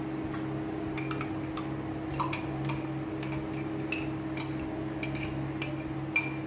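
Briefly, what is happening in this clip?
A spoon tapping and scraping against a grinder jar and a steel bowl as ground onion-tomato paste is emptied onto chicken: a run of irregular sharp clicks with a short ring.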